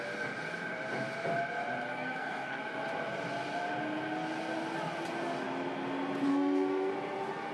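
E233-7000 series electric train heard from inside a motor car: the traction motor and inverter whine in several tones that climb in pitch over the second half, as the train picks up speed, over the steady running noise of the wheels on the rails.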